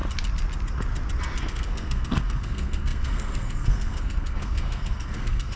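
Steady low rumble of wind and riding noise on the microphone during a bicycle ride, with a couple of faint knocks.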